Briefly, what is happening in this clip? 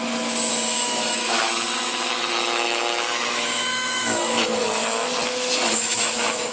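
JR Forza 450 electric radio-controlled helicopter flying aerobatics: a steady motor and rotor whine with blade noise that keeps rising and falling in pitch and loudness as the collective pitch swings between +10 and −10 degrees.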